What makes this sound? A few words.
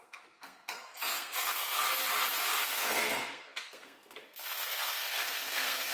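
power tool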